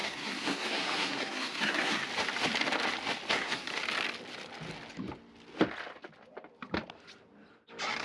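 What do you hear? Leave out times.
Bag of ice being tipped into a cooler over fresh-caught fish.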